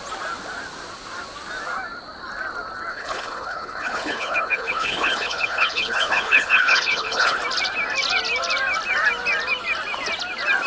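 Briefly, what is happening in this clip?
A large flock of geese calling and honking, many overlapping voices in a continuous chorus.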